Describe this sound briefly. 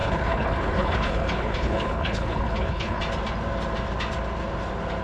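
Tractor engine running steadily while pulling a hay rake, with a constant clattering rattle of many quick clicks from the rake.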